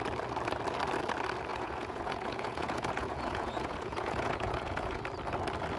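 Hard plastic wheels of a toy quad bike rolling along a rough concrete ledge as it is pushed by hand: a steady gritty rumble with many small clicks.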